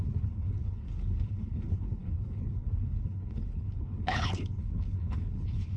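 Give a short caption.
Steady low road rumble of a moving car heard from inside the cabin.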